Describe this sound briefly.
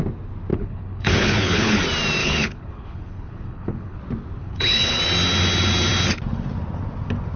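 Power drill boring holes into a boat's white panel in about five short runs, each a high motor whine whose pitch sags and recovers as the bit bites.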